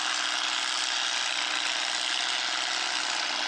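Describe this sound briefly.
Antique tractor engine running flat out in a pull, a loud steady drone.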